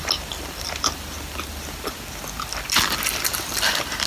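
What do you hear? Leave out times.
Close-up chewing and biting of a burger.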